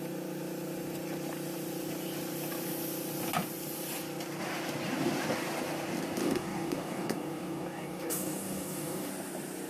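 An engine running steadily at an even speed. A sharp knock about three and a half seconds in, then a few lighter knocks.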